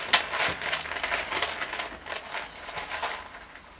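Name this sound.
treat box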